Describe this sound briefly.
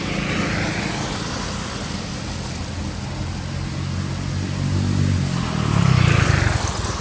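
A motor vehicle passing.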